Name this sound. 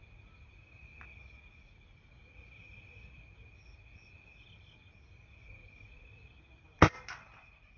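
air rifle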